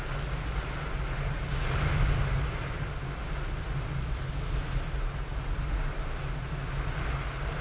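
Steady car-cabin noise while driving on a rain-soaked road: a low engine and tyre rumble under a hiss of rain and wet-road spray, swelling slightly about one and a half seconds in.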